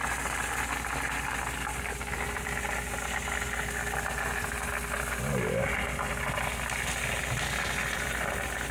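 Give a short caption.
Breaded chicken wings frying in hot oil, a steady sizzle, as the wings are lifted out.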